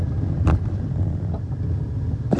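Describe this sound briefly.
Steady low rumble of street background noise on a moving phone microphone, with faint voices in the distance.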